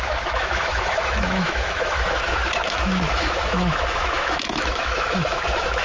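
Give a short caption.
Muddy water trickling and splashing as a hand digs through a shallow puddle for snails, with a few sharp clicks and knocks scattered through.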